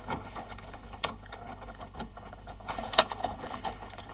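Irregular small clicks and rustles of plastic wiring-harness connectors and wires being handled and pressed onto a circuit board, with one sharper click about three seconds in.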